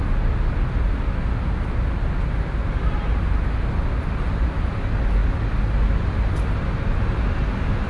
YongJing Park, Taipei City - The park at night
The park at night, Traffic Sound, the sound of Aircraft flying through
Please turn up the volume a little. Binaural recordings, Sony PCM D100+ Soundman OKM II
Zhongshan District, Taipei City, Taiwan, 15 April 2014